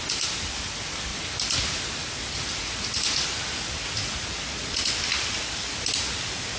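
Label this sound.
computer mouse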